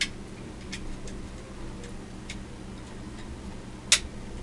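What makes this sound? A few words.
hand clicks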